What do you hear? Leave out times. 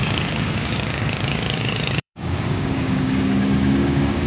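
Diesel truck engines and road traffic running.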